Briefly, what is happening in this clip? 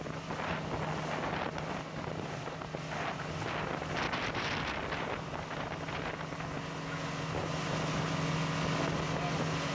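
Motorboat engine running steadily under way while towing, with wind on the microphone and the rush of the wake.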